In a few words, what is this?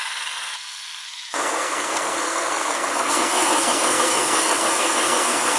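lathe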